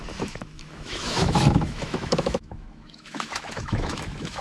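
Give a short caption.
Water splashing and gear knocking against a kayak hull as a hooked bass is brought alongside and scooped into a landing net, with scattered clicks and bumps of the rod and net being handled.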